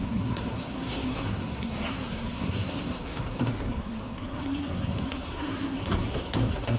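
Thin beef slices sizzling quietly in butter and oil in a stainless steel frying pan, with a few light clicks as silicone-tipped tongs turn the meat against the pan.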